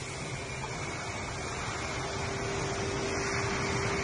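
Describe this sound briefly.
Automatic car wash machine running, its rotating roller brush scrubbing a car: a steady rushing, whirring noise with a faint steady hum.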